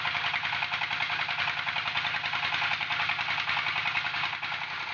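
Small stationary diesel engine of a well-drilling rig running steadily, with a rapid, even chugging.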